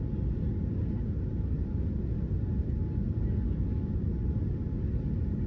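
Cabin noise inside a Boeing 787-9 on final approach with flaps extended: a steady low rumble of engines and airflow, with a faint steady whine above it.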